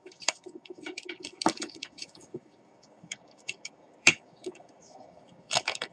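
Scattered plastic clicks and light knocks as a laptop adapter's circuit board is pushed down into its black plastic case, with one sharper click about four seconds in and a quick run of clicks near the end.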